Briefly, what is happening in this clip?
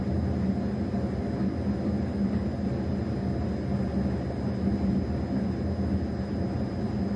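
Flexible screw (spiral) feeder switching on abruptly and running steadily, a continuous mechanical hum with a low drone and faint high whine, as the spiral draws dark granules out of its stainless steel hopper.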